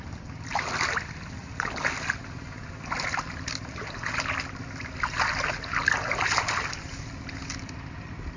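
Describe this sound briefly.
Wind rumbling on the microphone over water.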